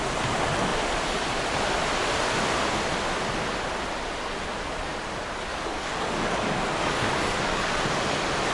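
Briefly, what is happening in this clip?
Ocean surf: a steady wash of breaking waves that swells and eases gently.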